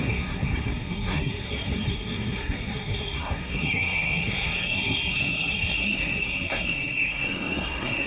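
LHB passenger coaches of an Indian Railways express running past at speed: a continuous rumble of wheels on the rails. A steady high-pitched wheel squeal joins about halfway through, with a single sharp click a little after.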